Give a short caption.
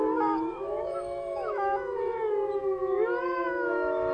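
A chorus of several canines howling together: long overlapping calls that glide up and down in pitch.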